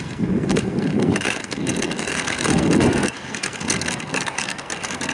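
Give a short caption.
Kick scooter rolling along an asphalt path.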